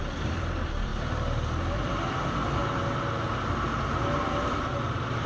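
Lorry's diesel engine idling steadily, heard from inside the cab.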